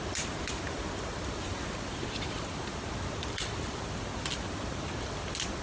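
A few sharp dry-wood snaps over near silence: two close together just after the start, one in the middle and one near the end.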